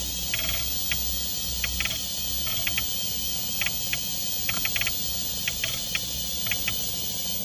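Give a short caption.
Net launcher's cam-driven latching mechanism compressing its coil springs.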